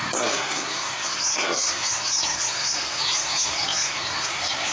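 Birds calling outdoors: two lower, gliding calls near the start, then a quick run of many short, high chirps. A faint steady low hum sits underneath.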